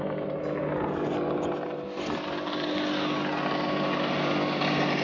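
Boat motor running at a steady pitch, with a rush of wind and water that grows about two seconds in.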